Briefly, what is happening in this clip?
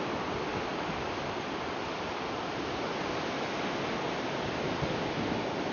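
Ocean surf breaking and washing in over a rocky shore, a continuous rushing wash that swells and eases gently.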